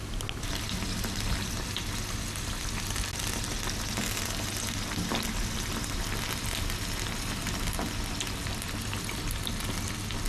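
Breaded chicken cordon bleu roll deep-frying in a pan of oil: the oil sizzles steadily around it with many small crackles and pops. A single sharp click comes just under half a second in.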